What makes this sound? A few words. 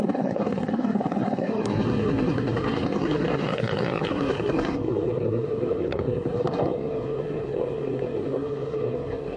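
helicopter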